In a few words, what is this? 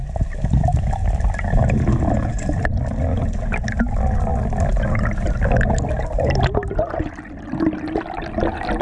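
underwater bubbles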